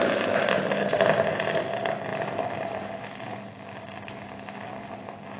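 Beer poured from a can into a glass mug, splashing hard at first and then fizzing as the foam rises, fading away over the next few seconds.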